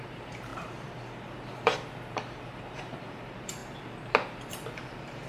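Metal spoon and fork clinking against each other and the wooden cutting board while gathering rice, with four sharp clinks spread over the last four seconds.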